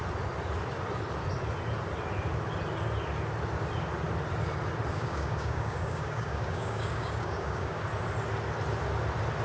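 Steady outdoor background noise with a low rumble and a few faint, scattered high chirps; the wading heron itself makes no clear sound.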